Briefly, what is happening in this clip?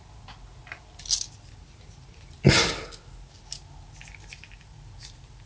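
Parts of a Colt 1908 vest pocket pistol being handled during disassembly.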